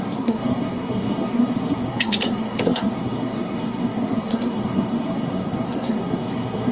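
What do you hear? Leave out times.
Computer keyboard and mouse clicks from dimension values being entered.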